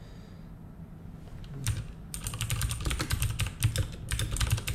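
Typing on a computer keyboard: a quick run of keystrokes that starts about two seconds in and keeps going to the end.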